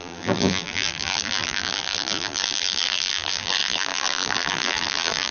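Foil Yu-Gi-Oh booster-pack wrapper crinkling as it is torn open: a dense run of small crackles starting about half a second in and stopping near the end.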